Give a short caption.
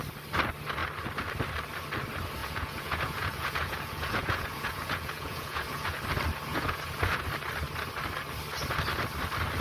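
Speedboat running fast on a river: a steady engine drone under rushing water and wind noise on the microphone, with irregular slaps and knocks as the hull meets the chop.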